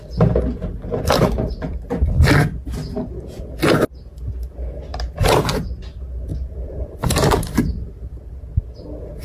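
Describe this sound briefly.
Thick, glossy slime being pressed and kneaded by hand, giving sharp squelching pops and clicks at irregular intervals, a dozen or so over the stretch.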